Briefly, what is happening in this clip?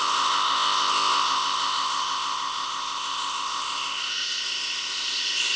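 Corded electric hair clippers running with a steady buzz over a close-cropped head.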